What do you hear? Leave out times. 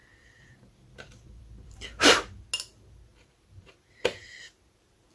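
Sharp kitchen knife cutting into and snapping small pieces off the plastic end of a motherboard's PCIe x1 slot: a few scattered sharp clicks.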